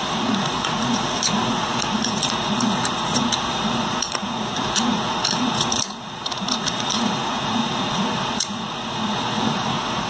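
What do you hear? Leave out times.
Irregular sharp clicks and taps of a screwdriver and hard plastic parts being handled and fitted together, over a steady hiss and hum.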